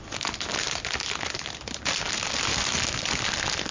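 Clear plastic wrapping bag crinkling as a doll is handled inside it: scattered sharp crackles for about two seconds, then denser continuous rustling.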